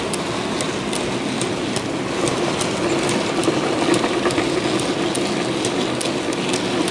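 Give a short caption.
Model steam-hauled train of empty mineral wagons rolling slowly past.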